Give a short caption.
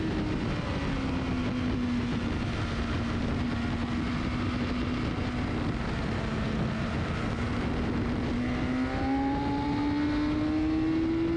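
Sport bike engine pulling at high revs on a race track, heard onboard.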